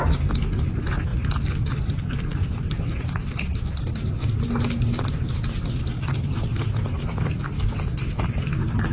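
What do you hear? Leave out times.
Cat eating wet food from a bowl, with a steady low rumbling from the cat throughout.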